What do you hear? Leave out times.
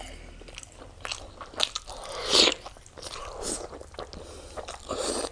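Close-miked eating: a person chewing and biting puri and curried chicken.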